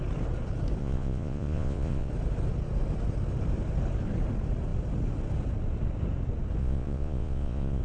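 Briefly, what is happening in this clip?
Steady wind rush and engine and road noise of a motorcycle being ridden at an even speed, picked up by the rider's own microphone. It is a dense, low rumbling noise that doesn't change.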